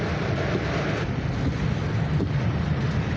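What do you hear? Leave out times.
Loud, steady rush of wind and heavy monsoon rain on a moving car, with wind buffeting the microphone.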